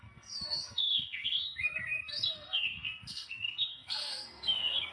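Birds chirping in quick runs of short, high notes that step downward in pitch, with low irregular rumbling underneath.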